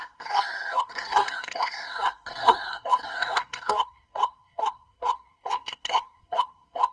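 Paddy-field rails calling, from a lure-call recording: a repeated short note comes about two to three times a second. Until about halfway other harsher, overlapping calls run over it. After that the evenly spaced notes go on alone.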